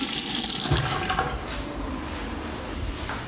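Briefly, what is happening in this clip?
Tap water running into a ceramic bathroom washbasin.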